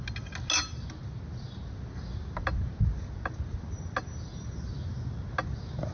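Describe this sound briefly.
Steel bonsai scissors snipping through thick ficus roots: a scattered series of sharp metallic clicks.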